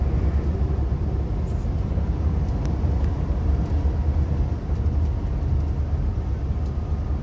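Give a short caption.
Steady low drone of a Neoplan Tourliner coach's diesel engine and road rumble, heard from inside the cabin at highway speed.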